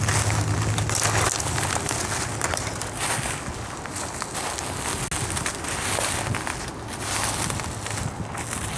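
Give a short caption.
Rustling and crackling with many scattered small clicks, as of movement through dry leaf litter and handling close to the microphone.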